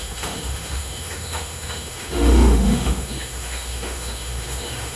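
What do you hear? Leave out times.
Piglets grunting in their pen.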